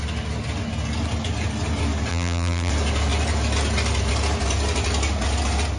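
Third-generation Chevrolet Camaro drag car's engine idling with a loud, steady low rumble as the car rolls into its pit spot, then shut off about five and a half seconds in.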